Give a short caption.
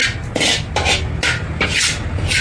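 Metal ladle clinking and scraping against a large steel wok, a long series of sharp, uneven clinks, while stuffing is scooped out of it into a lamb carcass.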